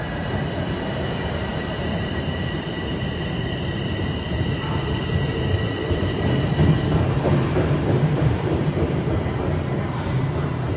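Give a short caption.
Bombardier Toronto Rocket subway trains running through the station: a steady rumble of wheels on rail with thin high-pitched electrical whines.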